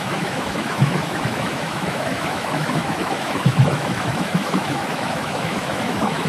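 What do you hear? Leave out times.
Small waterfall pouring into a shallow pool and splashing over bamboo poles.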